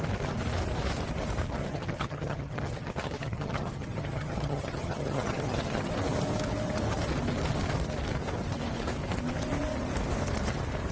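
Jet boat running at speed, its engine note rising and falling faintly under heavy wind buffeting the microphone.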